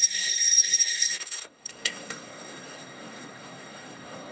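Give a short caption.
A small high-speed power tool cutting into a cracked African blackwood and resin vase.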